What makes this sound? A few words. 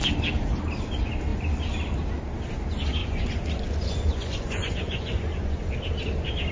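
bird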